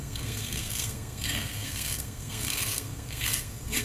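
Double-edge safety razor (Fatip Testina Gentile with a Voskhod blade) scraping through beard stubble in a series of short strokes, a faint rasp with each pass.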